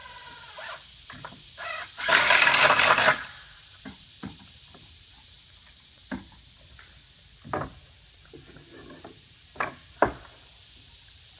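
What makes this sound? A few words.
cordless drill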